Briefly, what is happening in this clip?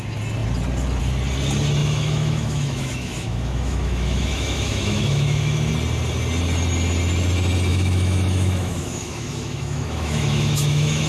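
Loaded Peterbilt semi tractor's diesel engine pulling away and working up through the gears.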